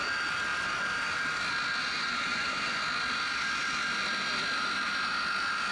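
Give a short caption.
Jet-engine railroad snowblower running with a steady turbine whine of several held tones over a rushing noise.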